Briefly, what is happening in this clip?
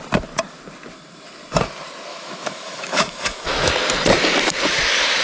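A metal utensil and the lid and foil wrap of a camping mess tin clicking and knocking as the pot of steeped instant noodles is opened.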